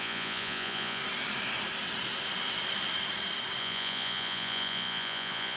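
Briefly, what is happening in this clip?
DeWalt DWP611 compact router spinning on an X-Carve CNC machine as it carves wood, a steady whine with a few held tones.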